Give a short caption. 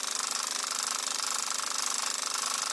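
Film projector running with a steady, rapid mechanical clatter and hum.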